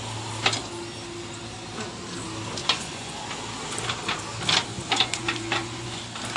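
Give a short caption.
Diesel engine of a JCB 3DX backhoe loader running steadily under load while it digs and loads soil.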